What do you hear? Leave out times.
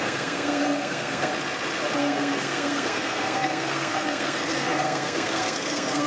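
Battering and breading machine running: a steady mechanical noise from its conveyor and rollers.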